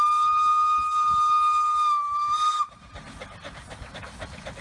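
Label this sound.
steam locomotive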